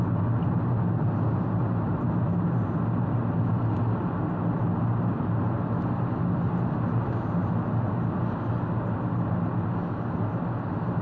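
Car driving at speed through a long rock road tunnel, heard from inside the cabin: a steady road and engine drone with a low hum.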